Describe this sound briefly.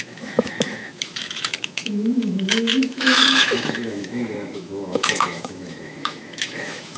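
Small hard plastic toys being handled and knocked together: irregular sharp clicks, rattles and clatters.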